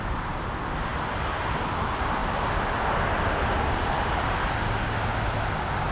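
Steady road traffic noise: a continuous low rumble with a hiss above it, no distinct events standing out.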